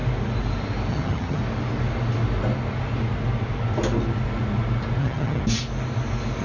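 Walter Woodtronic CNC5 circular saw blade grinding machine running with a steady hum, broken by three sharp mechanical clicks, the loudest about five and a half seconds in.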